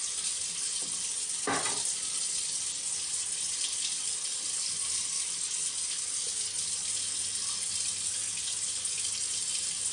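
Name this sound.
electric trimmer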